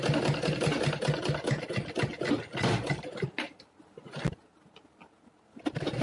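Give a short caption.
Sewing machine stitching a fabric seam in a series of short runs that start and stop.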